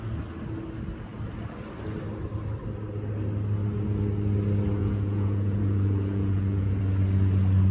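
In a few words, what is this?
boat engine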